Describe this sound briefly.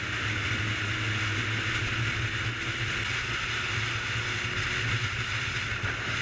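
Sport motorcycle engine running at steady cruising speed, its pitch drifting slowly up and down, under a steady rush of riding wind on the camera's microphone.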